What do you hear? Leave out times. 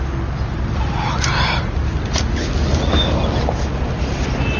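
Steady low rumble inside a car cabin.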